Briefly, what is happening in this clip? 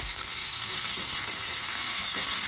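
Chuck roast searing in hot oil in a cast-iron skillet, a steady sizzle.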